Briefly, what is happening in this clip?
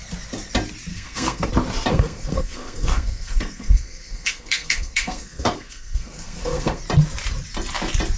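Hands and boots on a steel cave ladder and metal pipe handrail: irregular clinks, knocks and scrapes as a climber works his way down.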